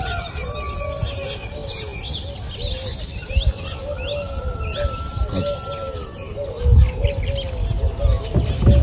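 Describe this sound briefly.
A chorus of wild birds singing and calling over one another, with many short high chirps and a lower call repeated steadily underneath.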